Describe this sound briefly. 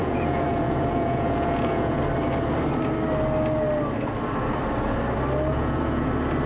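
Diesel engine of a loader running steadily, heard from inside the cab, its speed dropping and picking back up several times as the machine works.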